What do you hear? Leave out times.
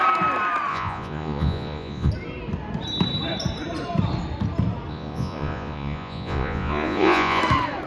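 Basketball game sounds in a gym: a ball bouncing on the hardwood floor, sneakers squeaking, and players and spectators calling out.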